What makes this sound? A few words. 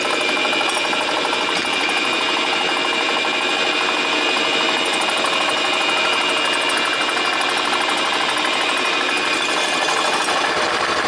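milling machine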